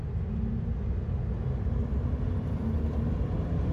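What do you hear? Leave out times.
Train approaching.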